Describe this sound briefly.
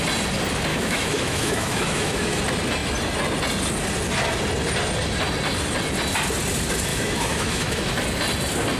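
CSX freight train's boxcars and open-top gondolas rolling past at close range, their steel wheels clattering steadily on the rails.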